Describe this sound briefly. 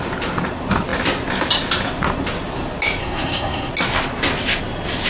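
Kitchenware clattering on a countertop.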